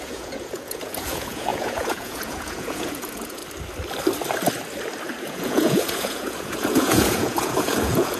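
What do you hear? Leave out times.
Fast, shallow river current rushing and splashing close by, with irregular knocks and bumps up close through it.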